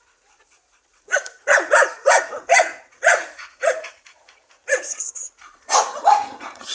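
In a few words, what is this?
dog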